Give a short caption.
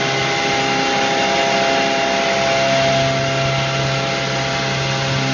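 A machine running steadily, a constant humming drone at an even pitch.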